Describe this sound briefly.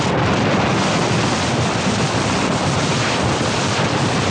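Hurricane-force storm wind blasting across the microphone.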